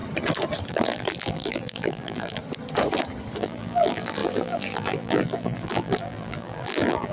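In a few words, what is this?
rustling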